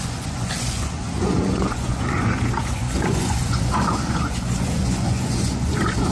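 XL pit bull puppies growling in several short rough bursts.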